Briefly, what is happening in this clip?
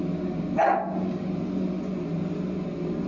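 A woman crying with emotion, sobbing and whimpering behind a hand held over her mouth.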